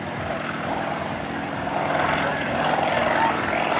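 Aerobatic propeller plane's engine running during a display manoeuvre, growing louder in the second half as it comes nearer.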